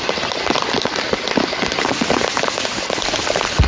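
Heavy rain falling, a dense patter of drops hitting a surface, with two heavier low thuds near the end.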